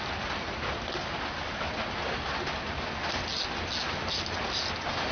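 Light metallic clicks and ticks of a socket ratchet and loosened nuts as the cylinder-head nuts of a Honda CB750 engine are taken off: a handful of separate ticks, more of them in the second half, over a faint steady hum.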